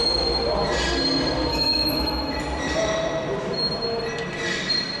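Cable-pulley training machine squealing as the cable runs over its pulleys with each pull on the handle, in long, high, steady squeals that fade in and out.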